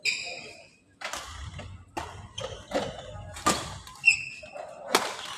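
Badminton rally: rackets strike the shuttlecock about five times with sharp cracks, and sneakers squeak briefly on the court floor near the start and again near the end.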